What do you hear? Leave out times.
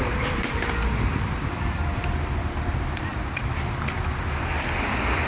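Aggressive inline skate wheels rolling over concrete: a steady hiss over a low rumble, with several sharp clicks from the skates.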